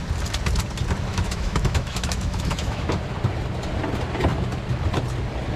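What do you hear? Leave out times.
Suzuki 300 four-stroke V6 outboard motor running steadily with the boat under way, over the rush of water from the wake, with scattered sharp clicks and knocks throughout.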